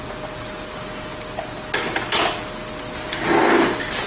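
Two light clicks about two seconds in, a quarter-second apart, from the plastic hatch parts of a 1/16 scale model tank being handled, over a faint steady tone; a short rustle near the end.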